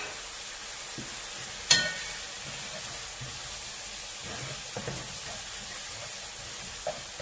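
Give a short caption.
Ground spice paste frying in oil in a wok with a steady sizzle while a metal spatula stirs and scrapes it, clicking against the pan now and then.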